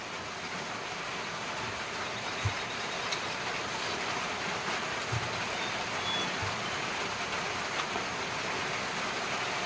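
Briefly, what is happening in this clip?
Steady, even rushing noise with a few short, sharp clicks scattered through it, the clicks fitting the mouth and hand sounds of someone eating by hand.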